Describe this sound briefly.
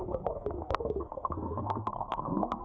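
Underwater sound through an action camera's waterproof housing: muffled gurgling of bubbles and moving water, full of short gliding pitch sweeps, with scattered sharp clicks.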